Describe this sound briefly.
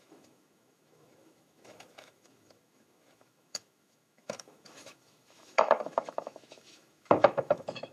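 Hand chisel cutting and paring wood: short, intermittent scrapes and light clicks of the steel edge in the grain.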